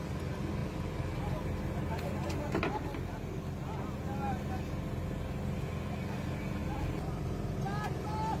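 Fishing boat's engine running steadily under the rush of water spray, with men calling and shouting now and then, mostly near the end, and a sharp knock about two seconds in.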